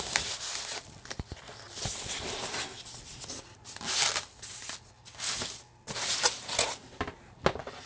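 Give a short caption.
White foam packaging sleeve rustling and crinkling in irregular bursts as a light pad is slid out of it and handled.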